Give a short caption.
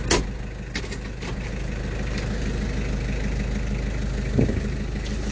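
Nissan Vanette's LD20 2.0-litre naturally aspirated diesel engine idling steadily. A few sharp clicks or knocks come over it.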